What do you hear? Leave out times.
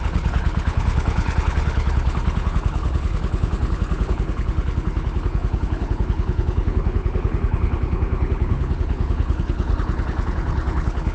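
Bajaj Discover 125 ST's single-cylinder 125 cc four-stroke engine idling with a steady, even pulse, just started after sitting unused for several days.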